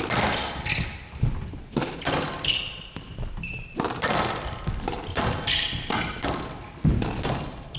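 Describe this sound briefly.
Squash rally.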